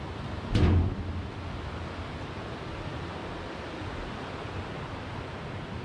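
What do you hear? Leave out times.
Steady rush of a river running over rocks.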